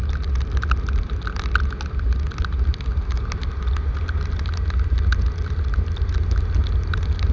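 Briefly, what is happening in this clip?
Heavy rain falling, with many scattered drop ticks over a loud, steady low rumble.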